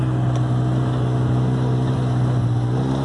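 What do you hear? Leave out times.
Side-by-side UTV engine running while under way, heard from the cab: a steady drone that rises and dips in pitch a few times as the throttle changes.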